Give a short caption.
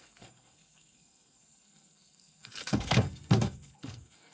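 Occasional knocks and clunks against an aluminum jon boat's deck as a caught bass is handled.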